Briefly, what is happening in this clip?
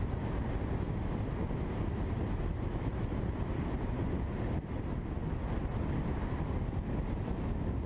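Alfa Romeo 33 driving at a steady pace: a steady rush of tyre and wind noise over the engine, with wind buffeting the microphone.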